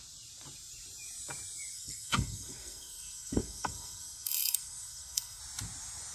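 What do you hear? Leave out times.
Scattered clicks and light metallic clinks as hands work at the spark plug of a Suzuki 2.5 hp four-stroke outboard, taking the plug out.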